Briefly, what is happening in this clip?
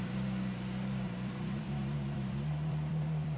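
Steady, low engine-like hum of a toy vehicle.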